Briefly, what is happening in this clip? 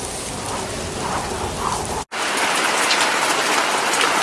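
Heavy rain pouring onto a flooded street and pavement: a dense, steady hiss of falling and splashing water.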